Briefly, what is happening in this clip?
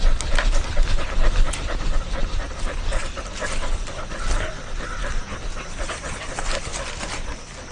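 A dog panting, heard up close from a camera strapped to its body, with frequent knocks and rustling and a low rumble as the camera moves with the dog.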